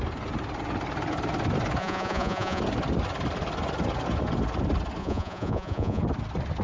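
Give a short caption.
Mitsubishi 4D35 four-cylinder diesel engine of a Canter dump truck idling steadily, heard close to the chassis, with irregular low thumps over it.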